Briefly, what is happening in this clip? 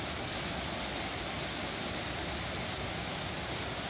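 Blanchard Springs waterfall: spring water gushing from an opening in a limestone bluff and plunging into a pool, a steady rushing of falling water.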